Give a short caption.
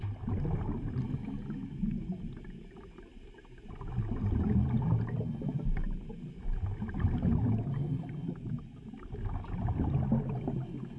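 A diver breathing through surface-supplied diving gear underwater.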